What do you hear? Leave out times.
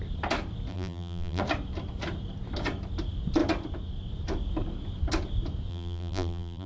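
Steady high chirring of insects, with a low steady hum underneath.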